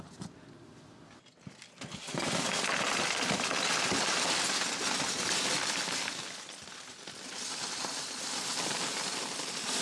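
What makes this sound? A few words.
Lego bricks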